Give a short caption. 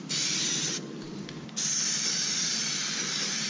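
Aerosol can of Performix Plasti Dip rubber coating spraying in three bursts of hiss.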